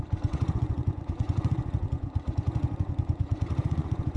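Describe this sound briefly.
A vehicle's engine running while driving, with a fast, even pulsing and a faint recurring clatter.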